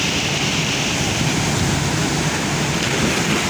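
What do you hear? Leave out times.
Waterfall crashing into its plunge pool: a steady, loud rush of water.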